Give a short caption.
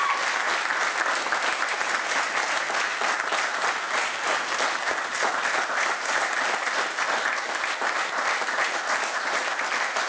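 Audience applauding steadily, dense clapping throughout.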